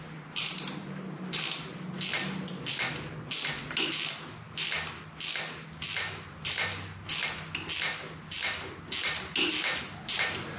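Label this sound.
ratchet wrench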